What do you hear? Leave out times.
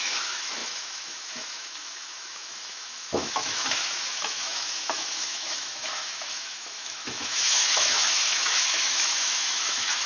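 Lamb, yogurt and green chillies sizzling in hot oil in a metal karahi while being stirred with a wooden spatula, with occasional knocks of the spatula against the pan.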